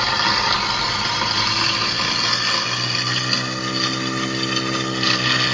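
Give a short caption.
Kitchen garbage disposal running loaded with ice cubes, baking soda and vinegar.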